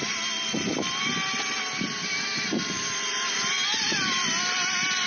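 Blade mSR X ultra-micro RC helicopter's electric motor and rotor whining, its pitch wavering up and down as it is flown, louder from about four seconds in.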